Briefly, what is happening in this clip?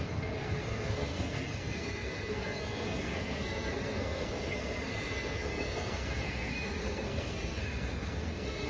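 Double-stack intermodal freight train passing close by at a grade crossing: a steady, loud rumble and rattle of well cars rolling over the rails.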